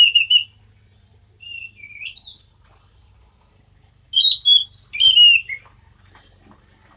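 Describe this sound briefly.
Caged anis macan thrush singing.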